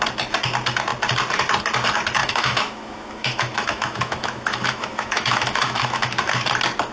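Typing on a computer keyboard: two runs of quick keystrokes, broken by a short pause about two and a half seconds in.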